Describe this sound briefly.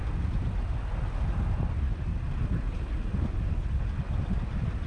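First-generation Toyota truck driving off-road: a loud, steady low rumble of engine and tyres, with some wind on the microphone.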